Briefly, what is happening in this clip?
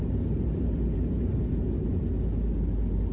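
Steady low rumble of a Boeing 737-800 passenger cabin: engine and airflow noise.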